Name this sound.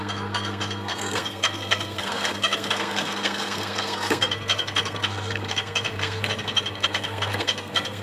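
belt grinder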